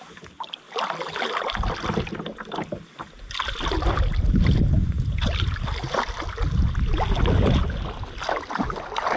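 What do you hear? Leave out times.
Kayak paddle strokes, the blades dipping and splashing in the water one after another as the kayak is paddled across a lake.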